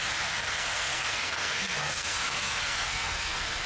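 Chunks of meat frying in hot oil in a wok: a steady sizzle, briefly louder a little after two seconds.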